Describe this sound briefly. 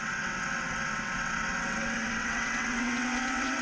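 Motorcycle engine heard from an onboard camera at racing speed.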